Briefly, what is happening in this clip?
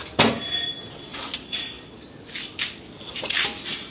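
Stainless steel rods clinking and knocking against each other and a steel channel as they are laid in place by hand: a string of separate metallic taps and clinks, some ringing briefly.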